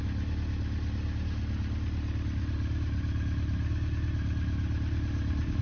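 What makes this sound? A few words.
motorcycle engine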